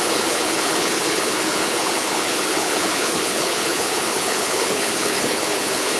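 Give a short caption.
Rice mill machinery running: a steady, even rushing noise with a faint hum under it and no distinct beat.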